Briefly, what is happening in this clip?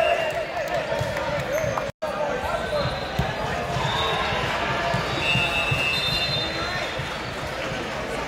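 Volleyball match in a large, echoing gym: a ball bouncing and being struck, sneakers squeaking on the hardwood court, and voices calling across the hall.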